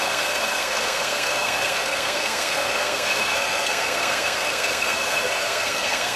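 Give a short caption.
Shower running: a steady hiss of water spray that does not change, with a faint steady high tone in it.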